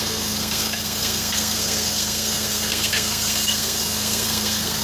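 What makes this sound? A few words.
tractor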